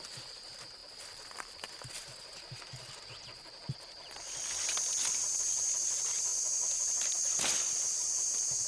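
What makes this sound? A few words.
cicada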